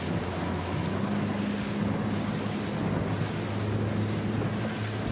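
Motorboat engine running with a steady low hum, under heavy wind noise on the microphone and the rush of choppy sea.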